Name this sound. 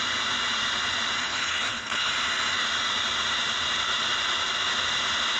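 radio static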